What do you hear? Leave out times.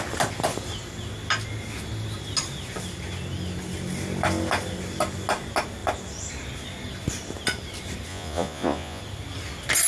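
Carving chisels working a wooden barongan mask by hand: scattered sharp ticks and taps as the blade cuts into the wood.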